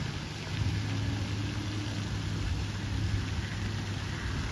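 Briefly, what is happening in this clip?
Steady splashing of falling water from a pond fountain and rock waterfall, a rain-like hiss, over a low steady hum.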